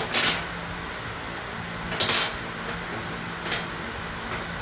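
Metal pieces clinking and clattering as they are handled and set down, three times: a loud clatter right at the start, another about two seconds in, and a faint one near the end.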